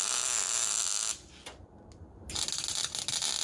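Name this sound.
welder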